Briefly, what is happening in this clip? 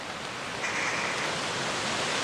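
Storm noise on a tent.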